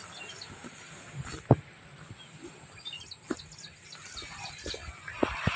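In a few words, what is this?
water spout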